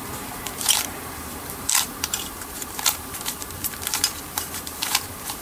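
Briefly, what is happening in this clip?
Plastic twisty-puzzle cube being scrambled by hand.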